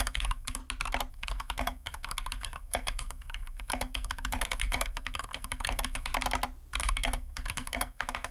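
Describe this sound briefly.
Stylus tapping and scraping on a tablet's glass screen while drawing: a quick, dense run of clicks and scratches with a few short pauses.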